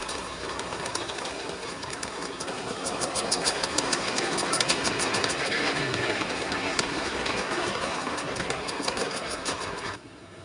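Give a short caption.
Garden-scale model train running on the layout.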